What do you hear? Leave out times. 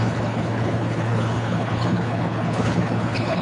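Badminton rackets striking a shuttlecock.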